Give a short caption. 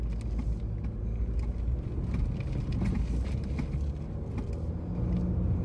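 Four-wheel drive heard from inside the cabin on a bumpy sandy bush track: steady engine and tyre rumble with loose items rattling.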